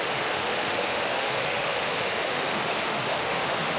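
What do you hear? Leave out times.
An automatic carton folder-gluer running steadily: a loud, even rushing noise with no breaks.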